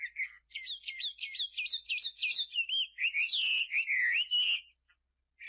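A small songbird singing: fast runs of high repeated chirps, then warbling notes that swoop up and down, breaking off about four and a half seconds in before a few short chirps resume near the end.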